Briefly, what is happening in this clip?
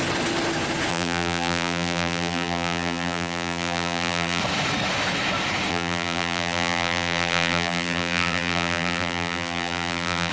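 British Rail Class 50 diesel locomotive.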